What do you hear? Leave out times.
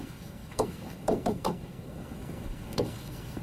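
A pen tip knocking and tapping against an interactive whiteboard's surface while letters are written.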